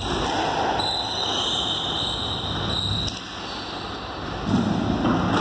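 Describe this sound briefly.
Steady background noise in a squash court, with a few light thuds of a squash ball between points.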